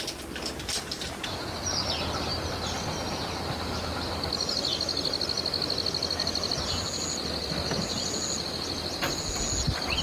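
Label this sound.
insect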